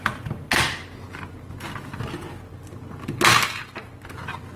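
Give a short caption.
Hands handling and unscrewing the plastic back plate and mounting bracket of a small solar panel.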